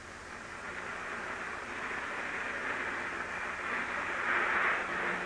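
Rubber-tired Transit Expressway car passing a sound-test microphone: a soft hiss of tire noise that builds and peaks about four and a half seconds in.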